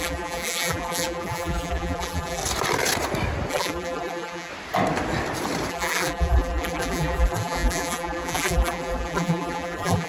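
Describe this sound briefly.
Kindling and tinder being laid into the firebox of a small portable steel wood stove: a handful of short knocks and scrapes at irregular intervals, with a low rumble underneath.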